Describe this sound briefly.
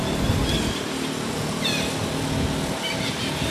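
Monkeys calling.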